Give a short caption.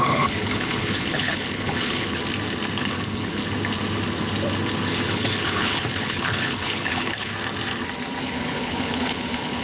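Sauce bubbling and crackling in a saucepan.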